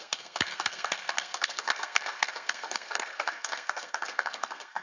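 Legislators applauding: many hands clapping in a dense, irregular patter that dies away near the end.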